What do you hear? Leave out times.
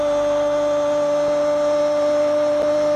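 A football commentator's drawn-out goal cry, 'gooool', a single vowel held on one steady pitch.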